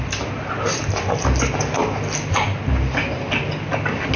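Close-miked mukbang eating sounds: chewing braised pork leg with wet mouth clicks and lip smacks, the loudest about two seconds in.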